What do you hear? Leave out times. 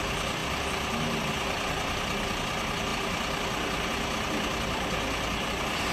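Steady low rumble of heavy engines idling amid city traffic noise.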